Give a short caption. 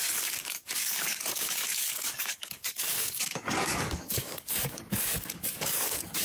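Plastic-wrapped packs of facial tissue crinkling and rustling as they are handled and pushed into a drawer, with soft knocks and scrapes against its sides.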